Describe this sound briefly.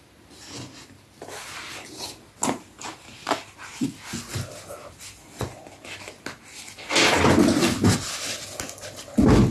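Paper and cardboard pages and inserts of a handmade scrapbook being handled: scattered rustles, slides and light taps of card on a wooden table.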